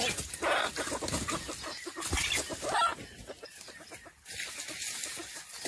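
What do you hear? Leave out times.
Red junglefowl rooster giving short clucking calls scattered through.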